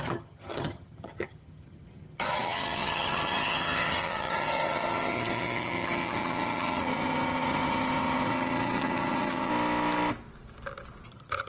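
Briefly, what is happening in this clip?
Capsule coffee machine brewing: a few clicks and knocks as the mug is set in place.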